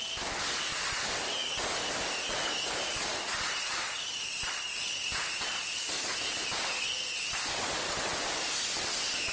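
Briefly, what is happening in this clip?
Fireworks display: aerial shells bursting in a dense, unbroken run of crackles and bangs, with a high whistling tone through much of it.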